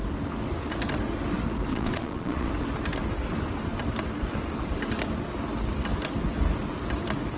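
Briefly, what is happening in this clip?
Bicycle being ridden on a wet paved path.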